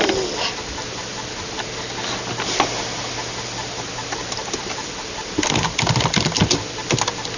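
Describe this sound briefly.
Typing on a computer keyboard.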